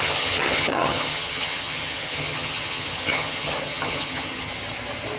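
Chopped onions sizzling in oil in a non-stick frying pan as they are stirred with a wooden spatula. A few knocks of the spatula against the pan come in the first second or so, then a soft, steady sizzle.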